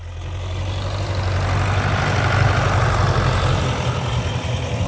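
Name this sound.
tractor engine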